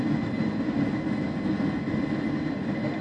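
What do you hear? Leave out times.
Boeing 747 jet engines spooling up to takeoff thrust, heard inside the cabin during the takeoff roll.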